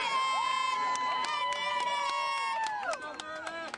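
Track-meet spectators cheering on distance runners: one high-pitched voice holds a long yell for about three seconds before dropping off, over other shouting voices and scattered sharp claps.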